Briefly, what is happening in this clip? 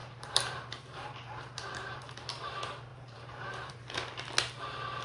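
Irregular crackling and clicking of the clear plastic carrier sheet on heat-transfer vinyl as it is rubbed and peeled off a cotton T-shirt, over a low steady hum.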